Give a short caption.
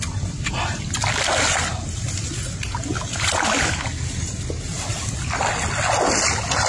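Steps wading through shallow muddy water.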